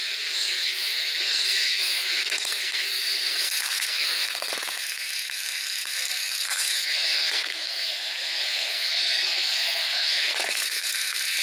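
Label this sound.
insects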